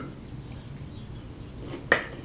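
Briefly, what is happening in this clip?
Knives and forks clinking and scraping on ceramic plates as goose breast steaks are cut.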